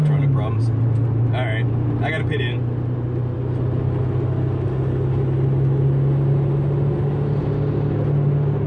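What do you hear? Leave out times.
In-cabin sound of a turbocharged 2002 Hyundai Tiburon's 2.0 L four-cylinder engine under hard track driving.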